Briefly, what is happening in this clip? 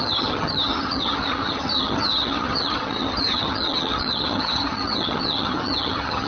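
A small bird chirping over and over.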